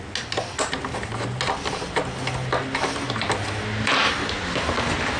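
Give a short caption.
Metal parts of a vintage measuring wheel being handled and set down on a wooden workbench: the wheel, its folding arms and its small mechanical counter. Many light clicks and knocks.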